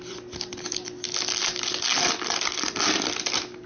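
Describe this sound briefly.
Foil trading-card pack wrappers of 2022 Upper Deck Skybox Champions hockey crinkling and tearing open by hand.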